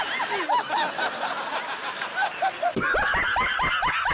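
Laughter: a quick run of short, high-pitched laughs, picking up pace about two and a half seconds in.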